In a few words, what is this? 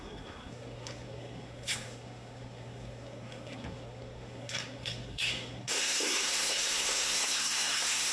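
water tap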